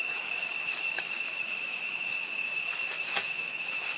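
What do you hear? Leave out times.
Steady, high-pitched insect drone, two pitches held without a break.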